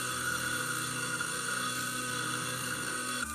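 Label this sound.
stepper motor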